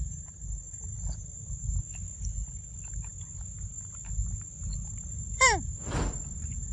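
A macaque eating a papaya: faint wet biting and chewing clicks over a low rumble and a steady high whine. About five and a half seconds in comes one short, falling squeak-like call, then a brief rustle.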